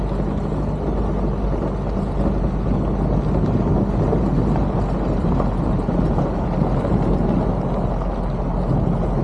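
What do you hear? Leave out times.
A steady low engine hum with wind noise on the microphone.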